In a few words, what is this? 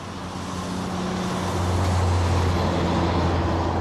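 truck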